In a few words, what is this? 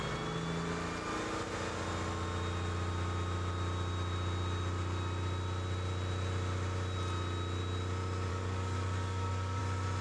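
truck engine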